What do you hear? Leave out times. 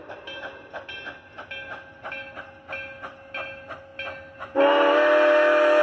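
Steam locomotive 4960's chime whistle, a 2-8-2 Mikado, sounding the grade-crossing signal: long, long, short, long, each blast a loud steady chord that sags slightly in pitch as it starts and stops. Between the blasts the locomotive's bell clangs in steady, evenly spaced strokes.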